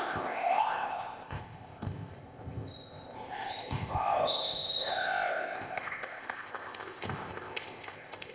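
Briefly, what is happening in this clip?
Basketball game in a gym.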